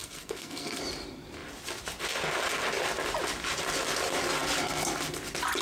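Shaving brush working shaving-cream lather over a stubbled face: a fine, crackly wet brushing that gets louder about two seconds in.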